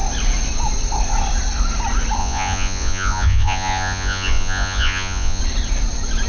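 Steady high-pitched insect drone, as of crickets or cicadas, with many short chirping calls scattered through it and a single low thump about three seconds in.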